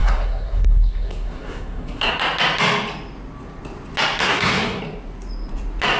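Hand chisel cutting into a wooden statue: three scraping strokes about a second long, each starting sharply, after a couple of light knocks in the first second.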